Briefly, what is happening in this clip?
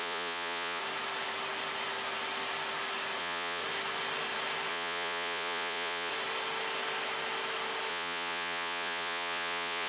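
Homemade CNC router's spindle running steadily as its bit carves grooves into white-faced MDF, together with the rush of the dust-extraction vacuum drawing through the hose beside the bit. A constant whine under a steady rushing noise, with no change in pitch or level.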